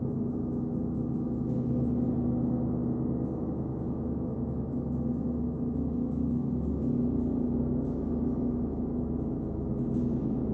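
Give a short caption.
A 39-inch Nepalese wind gong rings in a dense, sustained wash of many close tones with a low, pulsing throb.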